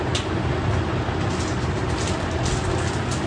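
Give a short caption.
Steady low rumbling hum.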